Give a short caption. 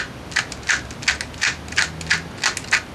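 2x2 speed cube being turned through an algorithm.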